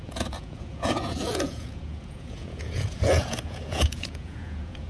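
Knife slitting the packing tape on a cardboard box: two short scraping rips, about a second in and about three seconds in, then a sharp click at about four seconds.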